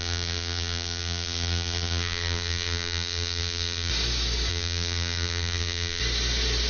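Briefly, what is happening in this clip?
Abrasive blasting in a blast cabinet: the blast gun's jet of air and grit hisses steadily against the nutcracker's steel parts, swelling and easing as the gun moves, over a steady low hum.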